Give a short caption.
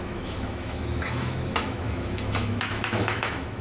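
Flat metal spatula chopping a bread omelette on a steel plate: about a dozen sharp taps of the blade striking the plate, in quick runs of three or four, over a low steady hum.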